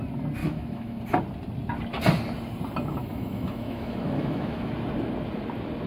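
JNR D51-class 2-8-2 steam locomotive D51 498 rolling slowly forward: a steady rumble from the running gear with several sharp knocks in the first two and a half seconds, the loudest a little over two seconds in.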